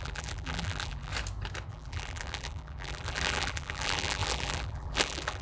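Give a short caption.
Clear plastic parts bag crinkling and crackling as it is handled around a new ATV axle.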